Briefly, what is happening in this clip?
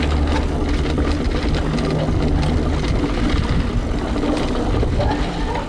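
Bicycle being ridden: steady tyre rumble with dense, rapid rattling clicks from the bike.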